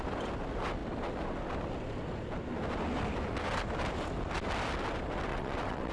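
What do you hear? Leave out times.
Loud, steady wind noise buffeting the microphone of a camera on a moving scooter, with uneven gusts, mixed with road and traffic noise.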